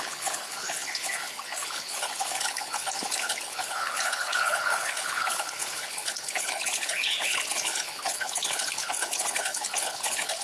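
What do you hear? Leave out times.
Running water trickling and splashing steadily.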